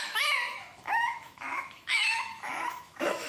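French bulldog puppy yapping: a series of about six short, high-pitched barks, each bending in pitch, roughly one every half second to second.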